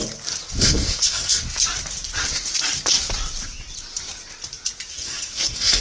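German Shepherd playing right at the phone: a run of short scuffs and clicks, with a low thump about half a second in and a sharp knock about two and a half seconds in.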